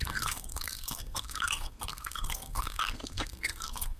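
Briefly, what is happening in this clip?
Spearmint chewing gum chewed close to the microphones, with a rapid, dense run of sharp snaps and cracks from the gum.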